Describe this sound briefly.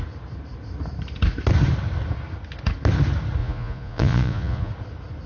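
Daytime fireworks: aerial shells bursting with sharp bangs.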